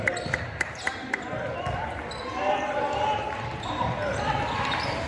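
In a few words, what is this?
basketball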